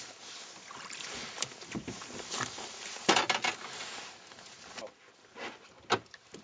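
Water sloshing and splashing against the side of a small boat, with knocks and handling bumps and one loud knock or splash about three seconds in; it goes quieter near the end, with a couple of sharp clicks.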